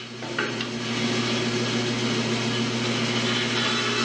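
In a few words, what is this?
band saw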